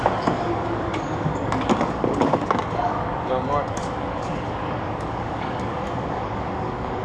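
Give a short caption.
Indistinct voices and chatter of people in a large indoor hall, over a steady background rumble.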